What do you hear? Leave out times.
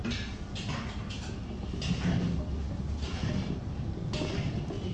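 Hands scooping and rubbing a dry flour-and-nut sweet filling in a steel bowl: a run of irregular gritty swishes and scrapes of the powder against the metal.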